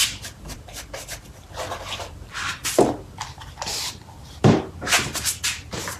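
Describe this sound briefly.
Paintbrush dry-brushing paint onto canvas shoe fabric: faint, quick, irregular scrubbing strokes.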